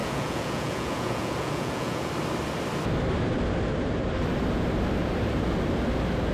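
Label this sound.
factory noise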